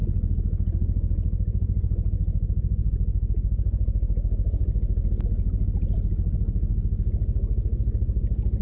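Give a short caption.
Bow-mounted electric trolling motor running with a steady low rumble.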